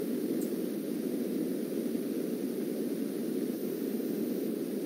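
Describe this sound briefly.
Steady low hiss of background noise on a video-call audio line, with no speech.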